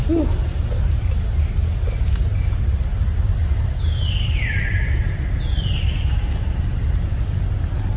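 Steady high insect trilling over a constant low rumble. Two falling high calls break in about three and a half and five and a half seconds in, and a brief low squeak comes near the start.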